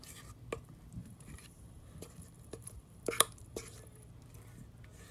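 Thick cream cheese and mango sauce being scraped from a metal bowl onto kunafa: soft squishing with a handful of light clicks of metal against the bowl, the sharpest about three and a half seconds in.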